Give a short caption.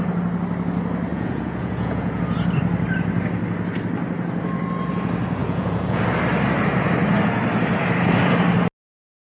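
A steady low engine drone over the general noise of a city outdoors.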